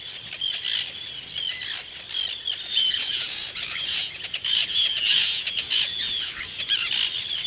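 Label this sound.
plover and terns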